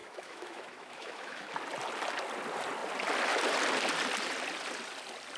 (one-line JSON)
{"title": "Valle del San Lorenzo, Italien - San Lorenzo al Mare - At the head of the groyne, at the same spot as the under water recording", "date": "2015-08-28 17:00:00", "description": "[Hi-MD-recorder Sony MZ-NH900, Beyerdynamic MCE 82]", "latitude": "43.85", "longitude": "7.96", "altitude": "3", "timezone": "Europe/Rome"}